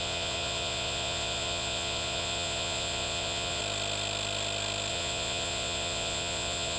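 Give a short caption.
Audew portable tire inflator's electric air compressor running steadily, a continuous motor-and-piston drone with airy hiss as it pumps air.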